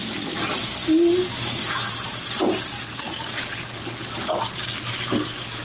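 Chicken pieces and onions sizzling in a pan in the water the chicken has let out, with a few short scrapes of a spoon stirring them.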